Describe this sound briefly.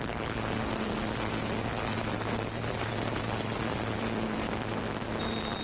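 A motor running steadily at a constant pitch over a broad rushing noise.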